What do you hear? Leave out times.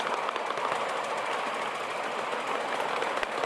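Miniature steam locomotive running along the line: a steady rushing noise with occasional clicks from the wheels on the track.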